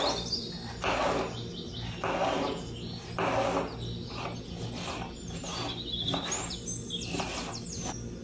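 Kitchen knife slicing a red bell pepper on a bamboo cutting board: a run of uneven cuts and knocks of the blade on the board, a few of them sharper, stopping near the end. Small birds chirp high in the background.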